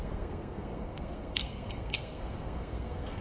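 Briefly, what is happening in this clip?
Balisong (butterfly knife) being flipped by hand: irregular runs of sharp metallic clicks and clacks as the handles swing and knock together, over a steady low rumble.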